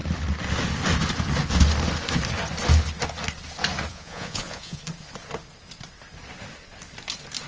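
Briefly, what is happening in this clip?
Snow crunching underfoot, with scattered clicks and rattles, as a fat-tyre bike is pushed through snow.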